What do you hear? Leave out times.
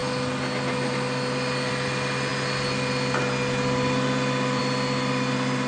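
Fire truck's diesel engine running at a steady high idle to drive the aerial ladder's hydraulics while the ladder is raised and extended.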